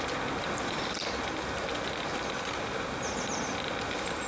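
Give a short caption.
Norwegian elkhound with its muzzle in frosty grass, making scattered small clicks and rustles as it sniffs and mouths at the ground.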